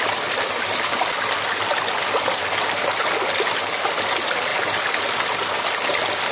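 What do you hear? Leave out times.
Shallow stream flowing over river stones, a steady, unbroken babble and trickle of water.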